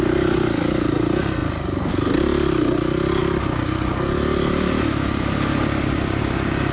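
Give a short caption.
Dirt bike engine running hard over rough off-road terrain, its pitch rising and falling constantly as the throttle is worked, with clattering from the bike.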